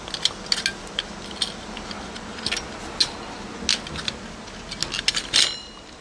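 Small metal clicks and clinks from the parts of an old hard drive being handled and pried apart by hand, irregular and a few to a second. A sharper metallic clink near the end rings briefly.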